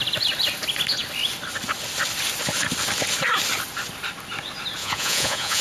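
Two dogs playing in grass, panting with scuffling and rustling, and a brief louder pitched sound about three seconds in.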